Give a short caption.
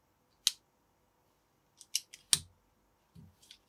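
Plastic Lego-type bricks and minifigure parts clicking and snapping together as they are handled and fitted.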